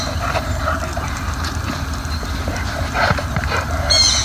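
Young Belgian Malinois gripping and tugging a bite sleeve: scuffling and scattered knocks over a steady low rumble, with a short high chirping call near the end.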